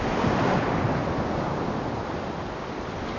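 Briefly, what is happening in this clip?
Surf washing against the shore, with wind buffeting the microphone.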